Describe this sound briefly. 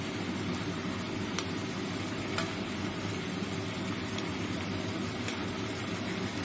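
Long beans and fried beancurd puffs sizzling in a pan of bubbling sauce, with small scattered crackles, over a steady low hum.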